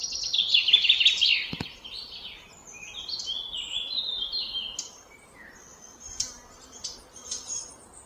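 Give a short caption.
High-pitched, buzzing animal calls outdoors.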